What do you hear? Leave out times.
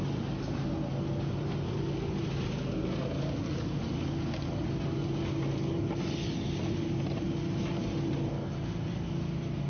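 Billy Goat walk-behind leaf vacuum running steadily at full throttle as it is pushed through leaves.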